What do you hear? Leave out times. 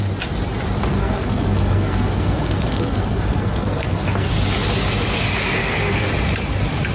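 King prawns sizzling on an electric contact grill: a steady frying hiss with scattered small pops.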